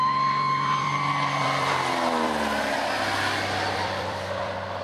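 Cessna 180 floatplane's six-cylinder engine and propeller passing low overhead: a loud drone whose pitch drops about two to three seconds in as the plane goes by, then fades as it climbs away.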